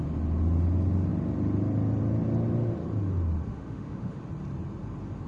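Car engine and road noise heard from inside the cabin while driving on a highway. The low engine hum is strong for the first few seconds, then drops away and quietens about halfway through, leaving a steady road rumble.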